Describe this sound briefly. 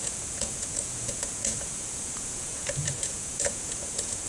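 Soft, irregular clicks and ticks of a lock pick working the pins of a Mul-T-Lock cylinder under tension, with a few sharper clicks among them.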